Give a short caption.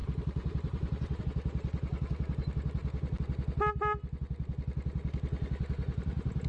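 Royal Enfield Classic 500 single-cylinder engine running at low speed with a steady, even beat.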